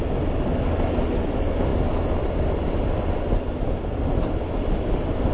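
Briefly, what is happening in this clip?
Triumph Tiger Explorer 1200's three-cylinder engine accelerating through the gears over a steady rush of wind and road noise.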